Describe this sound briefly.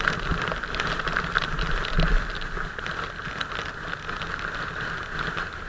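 Steady rain with many small ticks of drops striking close to the microphone, as they land on the camera.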